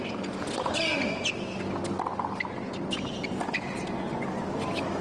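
Tennis rally on a hard court: the ball cracks off the rackets about every second and a half, with short high-pitched sneaker squeaks on the court between the shots.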